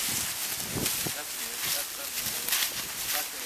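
Dry hay and straw rustling and crunching as a small child walks across it carrying an armful of hay, in a string of short, uneven crackles, with faint voices in the background.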